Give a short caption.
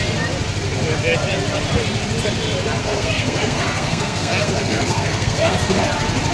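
Steady outdoor background noise of a large gathering, with faint distant voices and no single sound standing out.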